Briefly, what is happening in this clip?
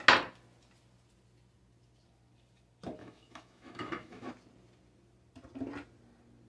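Kitchen knife cutting an apple on a wooden cutting board: scattered, irregular clacks and taps of the blade and utensils against the board. A faint low hum runs underneath.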